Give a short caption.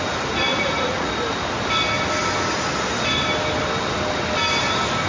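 Narrow-gauge train running along the track.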